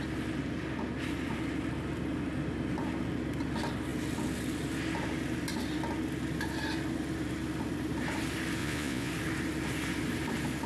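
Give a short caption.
Metal spatula scraping and clattering against a steel wok while wet noodles are stir-fried, with many short scrapes and knocks over steady sizzling. A steady low hum runs underneath.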